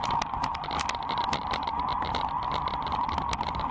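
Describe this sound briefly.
Electric mountain bike ridden over a rough, stony dirt trail: rapid, irregular clattering and rattling as the bike jolts over the stones, over a steady mid-pitched whine from the e-bike's motor.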